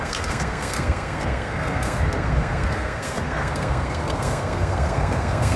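A few light clicks of boiled crawfish shells rattling as a metal colander is scooped through a pot of them, over a steady low rumble.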